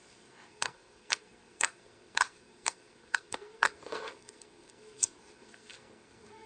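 Slime being squeezed and poked with the fingers, giving a run of sharp little pops and clicks, about two a second, with a short squelch about four seconds in.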